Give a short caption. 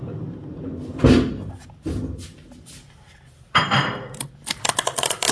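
Hands handling and opening a small cardboard retail box.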